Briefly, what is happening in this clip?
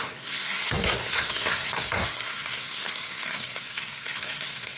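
Fried rice sizzling in a carbon steel wok as it is stirred and tossed with a wooden spatula.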